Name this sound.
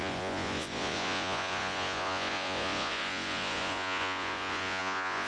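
jet airliner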